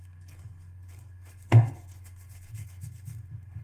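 Watercolour brush bristles scrubbing over a ridged silicone brush-cleaning pad in short scratchy strokes, over a steady low hum. A single sharp knock, the loudest sound, comes a little under two seconds in, and a few softer bumps follow near the end.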